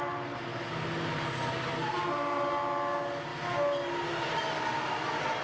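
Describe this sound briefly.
Florida East Coast Railway freight locomotive's horn sounding about four long chord blasts, signalling for a grade crossing.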